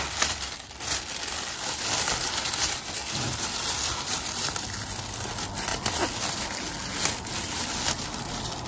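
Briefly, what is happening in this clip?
Thin plastic carrier bag crinkling and rustling as it is handled and pulled up off a potted cactus.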